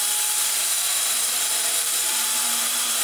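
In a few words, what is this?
track saw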